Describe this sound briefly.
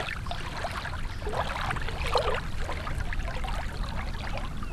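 Small waves on a lake lapping and splashing in an irregular rhythm, over a low steady rumble.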